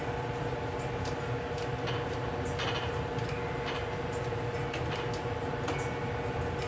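Steady low kitchen hum with a thin, even tone, and a few light, scattered taps and clicks as corn tortillas are handled on a stovetop griddle.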